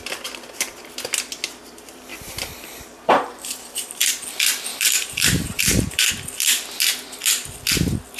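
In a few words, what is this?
kitchen tap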